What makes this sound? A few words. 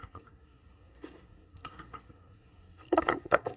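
blender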